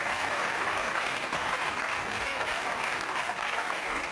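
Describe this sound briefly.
Studio audience applauding steadily after a joke.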